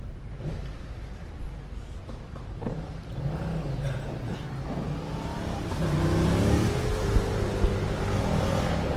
Soundscapes > Urban
20251114 PlacaCarmel Cars Bus Motorbike Machinery Humans Complex
Urban Ambience Recording in collab with Coves del Cimany High School, Barcelona, November 2026. Using a Zoom H-1 Recorder.